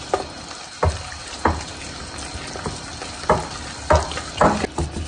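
A whisk stirring thick, oily cake batter in a glass bowl: soft wet slopping and scraping with irregular short knocks.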